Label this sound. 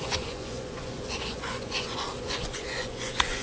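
scratching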